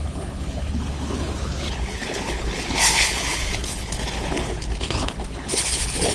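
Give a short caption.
Seashore ambience: waves washing and wind rumbling.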